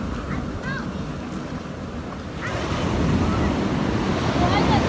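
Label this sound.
ocean surf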